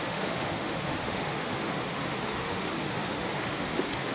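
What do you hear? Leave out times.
Water rushing steadily through a breach opened in a beaver dam, spilling as a small waterfall into a churning pool below.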